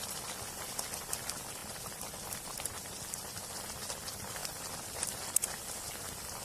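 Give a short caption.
Rat meat frying in a pot over a wood fire, sizzling and bubbling with many small pops.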